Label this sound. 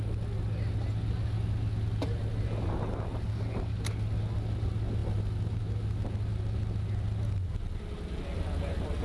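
car engine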